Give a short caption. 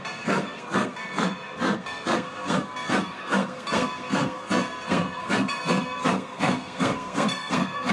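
Strasburg Rail Road steam locomotive working hard as it approaches.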